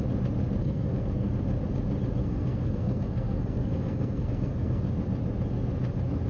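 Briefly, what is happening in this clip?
Steady low rumble of a car's engine and tyres on a wet motorway, heard from inside the moving car's cabin, with a few faint ticks.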